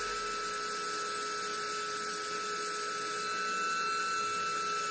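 A steady electric hum with a thin high whine over a hiss, even in level throughout, with no scraping strokes standing out.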